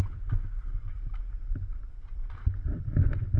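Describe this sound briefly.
Someone climbing a steel ladder with the camera on their body: irregular low thumps and knocks of hands and boots on the rungs, with clothing rustling against the microphone.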